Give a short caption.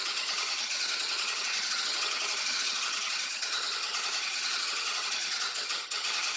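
Steady, dense mechanical running noise with a fast rattle, like a small power tool running.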